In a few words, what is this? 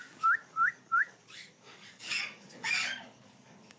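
parakeet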